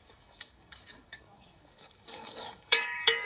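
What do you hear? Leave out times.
Metal ladle stirring and scraping in a large aluminium pot of simmering liquid.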